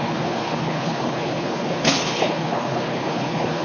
Sound effects > Vehicles
VEHCnst Street Construction Cement Mixer Truck Air Brake Usi Pro AB RambleRecordings 002
This is the sound of a cement mixer after parking to pour cement for street repair. This was recorded in downtown Kansas City, Missouri in early September around 13:00h. This was recorded on a Sony PCM A-10. My mics are a pair of Uši Pros, mounted on a stereo bar in an AB configuration on a small tripod. The mics were placed in an open window facing the street where some road construction was happening. The audio was lightly processed in Logic Pro, The weather was in the low 20s celsius, dry, and clear.